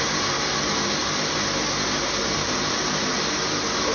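Steady background hiss with no distinct events: room tone.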